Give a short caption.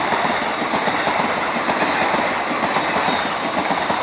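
Passenger train's locomotive horn giving two short blasts.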